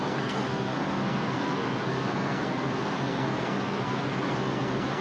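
New York City subway train standing at a station platform with its doors closed, giving a steady hum and rush of equipment and air-conditioning noise. A faint click comes just under half a second in.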